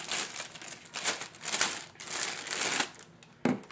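Clear plastic packaging bag crinkling in irregular bursts as it is pulled off a pair of headphones. It quietens after about three seconds, and a short light knock comes just before the end.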